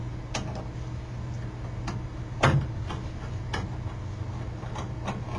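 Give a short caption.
Scattered clicks and taps of screws and metal parts being handled as a part is unscrewed and taken off the top of a Pyrotronics System 3 fire alarm control panel.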